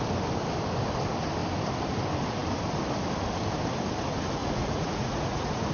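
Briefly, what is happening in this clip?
Water rushing steadily out of a small dam's spillway and churning into the pool below.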